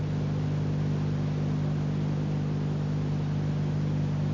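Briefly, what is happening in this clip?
Steady hiss with a constant low electrical hum and nothing else: the empty soundtrack of an old silent film transferred to video.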